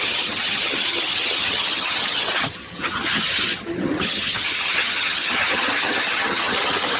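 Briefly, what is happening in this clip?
Plasma cutter cutting sheet steel: a steady hiss of the arc and air jet.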